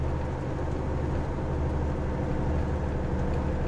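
Semi-truck's diesel engine and road noise, a steady low drone heard inside the cab while cruising on the highway.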